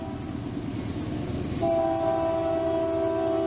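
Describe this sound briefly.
Union Pacific diesel locomotive's multi-note air horn sounding the grade-crossing signal as the train approaches: two long blasts, a short one and a long one.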